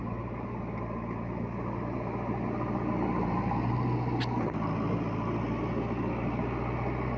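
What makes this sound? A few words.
backhoe loader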